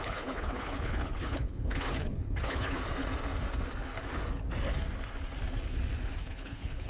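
Hardtail mountain bike riding down a loose dirt trail: steady wind rush on the camera microphone and tyres crunching over loose dirt, with scattered sharp clicks and rattles from the bike. The hiss drops out briefly around one and a half seconds in and again near five.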